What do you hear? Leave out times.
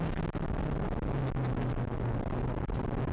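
Skip Barber race car engine heard onboard at speed, very loud, with heavy wind rush. Its pitch holds steady.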